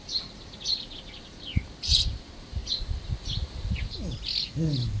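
Small birds chirping in short, repeated chirps, some of them quick falling notes, with soft low thuds underneath.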